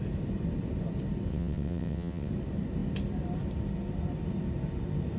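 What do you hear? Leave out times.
Cabin noise of an Airbus A320 taxiing after landing: a steady low rumble from the jet engines at idle and the aircraft rolling, heard from inside the cabin.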